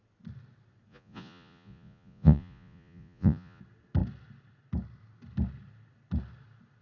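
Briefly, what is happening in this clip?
Basketballs bouncing on a court floor.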